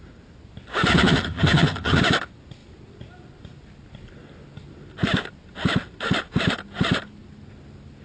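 Airsoft electric rifle firing in short automatic bursts: three quick bursts of rapid clicking shots about a second in, then five shorter bursts about five seconds in.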